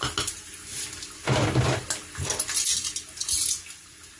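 A plastic salt shaker shaken over a plate in a few quick rattling taps, then a heavier knock about one and a half seconds in, followed by scattered light clinks of kitchen handling.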